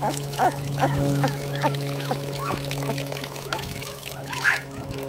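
Livestock guardian dog puppy whimpering and squeaking in quick short cries, several a second, while being rinsed under a hose. The loudest cry comes about four and a half seconds in. Hose water trickles over its fur.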